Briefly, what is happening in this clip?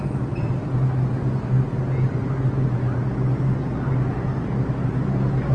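A New York City subway train, an R142-series car set, pulls into the station on the express track.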